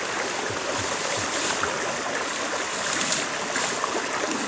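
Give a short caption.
Small rocky forest stream running steadily over stones, a continuous trickling and gurgling of water.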